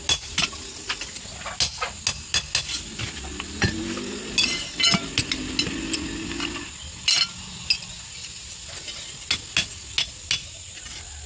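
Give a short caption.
Hand hammer striking a hot steel machete blade on an anvil.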